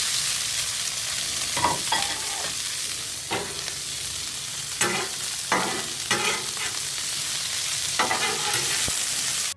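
Sliced bell peppers and onions sizzling loudly in plenty of avocado oil on a Blackstone flat-top gas griddle. Metal spatulas scrape and clank on the steel plate about six times as the vegetables are tossed. The sizzle cuts off suddenly near the end.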